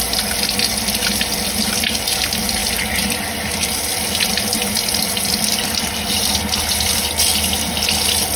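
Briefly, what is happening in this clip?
Kitchen faucet running steadily into a sink, the stream splashing over a cleaned blue crab being rinsed by hand, with occasional light clicks.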